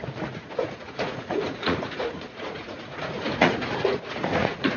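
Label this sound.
bird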